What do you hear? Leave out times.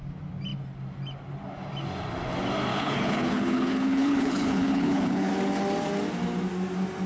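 A pack of road-going saloon cars racing around a short oval tarmac track.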